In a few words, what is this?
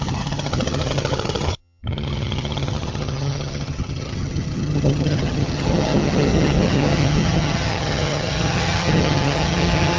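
string trimmer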